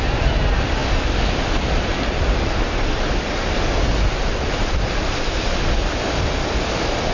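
Ocean surf breaking, a steady rushing noise, with wind buffeting the microphone.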